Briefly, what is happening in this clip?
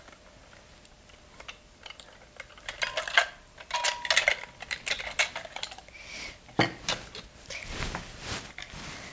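Kitchenware being handled on a table: small clicks, taps and clinks of measuring spoons, a glass pitcher and a vanilla bottle.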